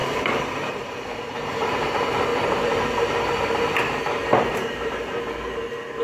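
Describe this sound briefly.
Homemade metal lathe running unloaded: a 1.1 kW single-phase 220 V electric motor, taken from a pressure-tank water pump, spins the spindle through a V-belt.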